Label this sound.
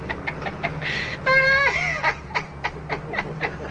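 laughter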